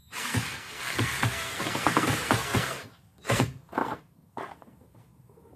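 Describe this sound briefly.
Cordless drill driving a screw through a flattened PVC rib into a plastic barrel canoe hull.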